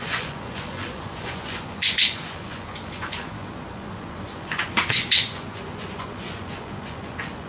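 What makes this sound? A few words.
clicker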